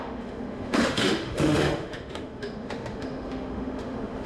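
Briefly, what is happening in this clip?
Irregular knocks, clinks and clatter of utensils, lids and containers as hot dogs are put together at a hot dog stand, over a steady background noise.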